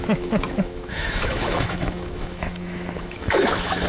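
Water splashing and swishing at the side of the boat as a released muskie is let go: a few short splashes in the first second, then a louder swish of water near the end, over a faint steady hum.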